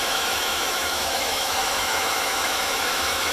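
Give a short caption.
Handheld hair dryer switching on and running steadily: a constant rush of blown air with a faint motor whine.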